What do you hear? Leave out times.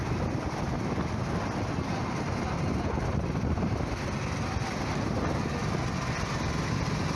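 A small motorcycle engine running at road speed, heard from the passenger seat, with heavy wind and road rush on the microphone.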